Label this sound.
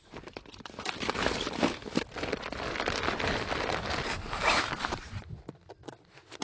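car door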